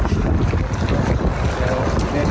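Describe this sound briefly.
Wind buffeting the microphone: a loud, gusty low rumble that rises and falls throughout.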